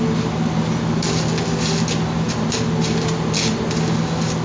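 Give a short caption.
Stick-welding arc crackling and sputtering as a rod is run on a bearing.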